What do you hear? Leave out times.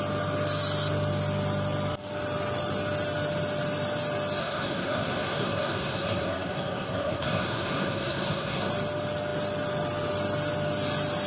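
Electric motor of a lapidary grinding and polishing machine running with a steady hum.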